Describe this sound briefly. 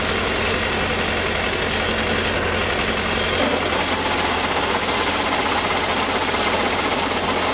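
Zoomlion Hercules 4LZ-5.0 tracked combine harvester running steadily at close range, its diesel engine and threshing machinery going while it unloads rice grain through its spout into a sack.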